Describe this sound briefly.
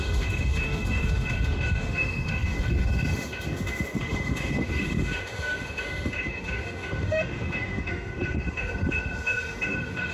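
Freight train of tank cars rolling past at close range.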